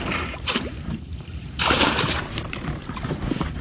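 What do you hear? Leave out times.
Water splashing and sloshing as a hooked bass is played beside a kayak and scooped into a landing net.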